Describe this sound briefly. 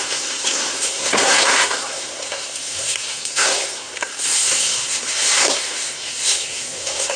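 Dry black granules being scooped by hand and poured into cardboard firework tubes standing in a basin.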